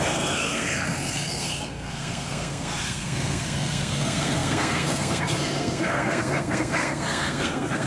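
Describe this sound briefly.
Handheld car-drying blower running steadily: a loud rush of air over a constant motor hum as it blows water off the paint.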